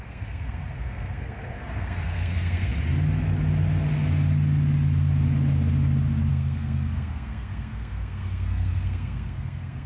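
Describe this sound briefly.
Motor traffic passing on a nearby road.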